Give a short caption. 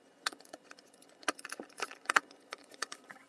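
Metal transmission parts clinking and clicking inside a 42RE automatic transmission case as it is reassembled by hand.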